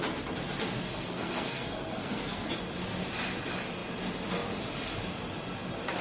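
Steady rushing kitchen noise with a few sharp metal clinks as a wire skimmer knocks against a large cooking pot and a metal tray while boiled meat is lifted out of its broth.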